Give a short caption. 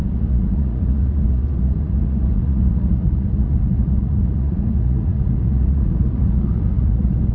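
A car driving along a road, heard as a steady low rumble of road and engine noise with no sudden changes.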